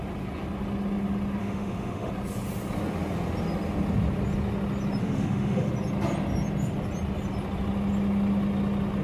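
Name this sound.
truck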